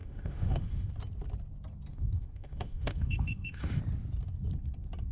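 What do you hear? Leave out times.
A hooked redfish being fought to the side of a kayak: splashes from the fish at the surface and handling noise from the rod and reel, with many sharp clicks and knocks on the hull and the pole-mounted camera over a low rumble.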